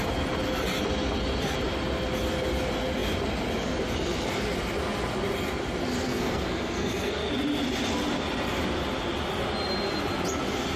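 A train moving on the rails: a steady rumble of wheels and running gear, with a few faint thin high tones over it.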